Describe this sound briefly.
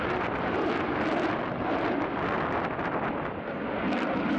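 Eurofighter Typhoon jet flying overhead, its two EJ200 turbofans giving a loud, rough roar with crackle through it that rises and falls a little as it manoeuvres.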